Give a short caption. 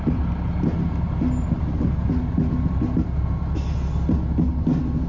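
Fire department ladder truck's diesel engine running as it rolls slowly past, a steady low rumble.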